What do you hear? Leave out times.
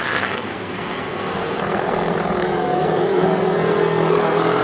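Racing motorcycle engines, among them a Cagiva V592 two-stroke GP bike and a Ducati Desmosedici GP6 V4, revving hard through the gears as they pull away.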